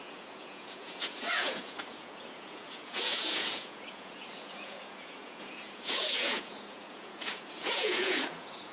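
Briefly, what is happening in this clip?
Short, forceful breaths pushed out with the techniques of a karate kata done at mid speed.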